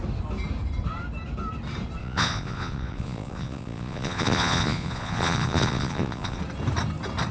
beer bottle recycling worth $11.43